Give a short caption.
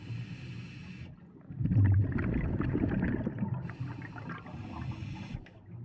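Scuba diver breathing underwater through a regulator: a short hissing inhale.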